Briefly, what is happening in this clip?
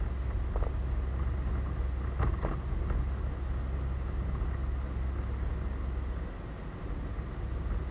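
Yamaha DragStar Classic's V-twin engine running as the motorcycle rides along, a steady low drone under a hiss of road noise, with a few faint clicks.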